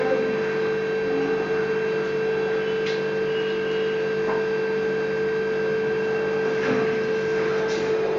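Steady electrical hum, one constant tone that does not change, with a few faint taps here and there.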